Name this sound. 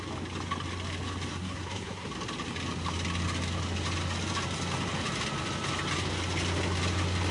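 combine harvester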